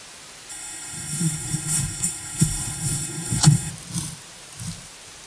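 A black bear bumping and rubbing against a trail camera at close range: low, irregular scraping and rustling on the camera, with one sharp knock a little before three and a half seconds in and a softer bump about a second later.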